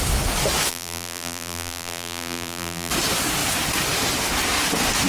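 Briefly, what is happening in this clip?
African elephants feeding in tall grass close by: soft rustling of grass, with a few faint snaps or tears, over a steady outdoor hiss.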